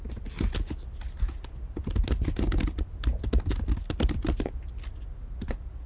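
Typing on a computer keyboard: irregular runs of quick keystroke clicks with short pauses between them, ending in a single key press near the end.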